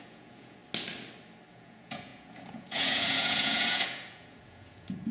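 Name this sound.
impact wrench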